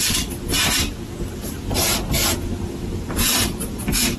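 A pastel stick scraping across sanded pastel paper in a series of short, faint, scratchy strokes, about eight of them.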